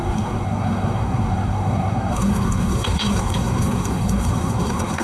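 Pot of pork sinigang broth bubbling at a boil over a steady low hum. A little over two seconds in, the bubbling turns louder and brighter as the uncovered pot is heard, with a sharp metallic clink about three seconds in and a few light ticks near the end.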